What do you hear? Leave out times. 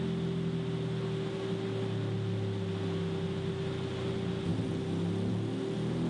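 Honda CB125F's single-cylinder engine revved on a stationary bike.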